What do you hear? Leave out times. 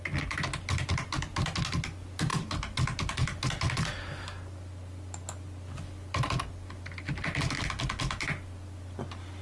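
Typing on a computer keyboard: quick runs of key clicks in several bursts with short pauses between them.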